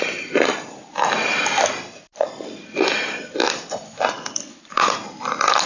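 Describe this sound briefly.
Close-miked chewing of crunchy food.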